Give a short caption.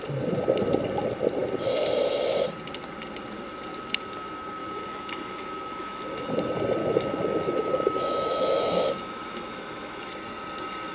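Scuba diver breathing underwater through a regulator.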